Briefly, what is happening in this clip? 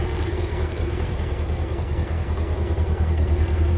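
A few clicks of the ignition key.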